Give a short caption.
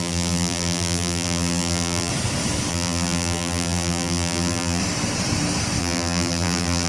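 Schwarze A7 Tornado regenerative-air street sweeper at work.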